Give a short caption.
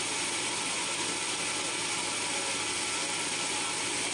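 Band sawmill running steadily, its band blade turning free between cuts with a constant hum and a high whine, no wood being cut.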